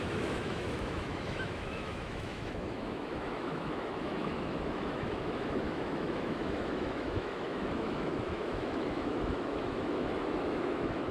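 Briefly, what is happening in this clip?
Rough ocean surf breaking and washing over the rocks, a steady rushing wash, with wind buffeting the microphone.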